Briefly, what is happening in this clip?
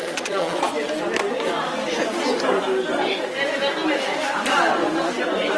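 Many people talking at once in a crowded room: a steady hubbub of overlapping conversation with no single voice standing out.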